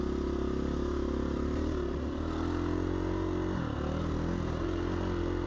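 KTM 350 EXC-F single-cylinder four-stroke dirt bike engine running under throttle on a trail ride, its pitch mostly steady with two brief dips where the throttle eases off.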